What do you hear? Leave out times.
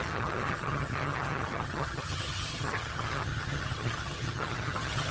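Wind buffeting the microphone on a motorboat under way, over the steady low drone of its Evinrude outboard engine and the rush of water past the hull.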